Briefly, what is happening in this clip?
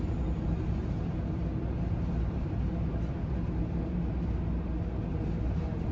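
Scania L94UB city bus under way, heard from inside the passenger cabin: its nine-litre five-cylinder diesel engine running steadily under the floor, with tyre and road noise.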